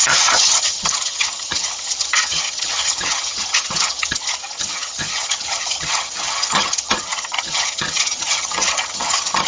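Mixed nuts and seeds with small dried anchovies being stir-fried in oil in a thin nonstick frying pan, pushed round with a silicone spatula: repeated scraping strokes and the clatter of nuts over a sizzle of hot oil.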